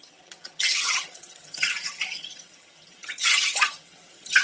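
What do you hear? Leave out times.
Milk poured from a carton into a drinking glass and emptied into a stainless steel pot, in about six short pours with brief pauses between them.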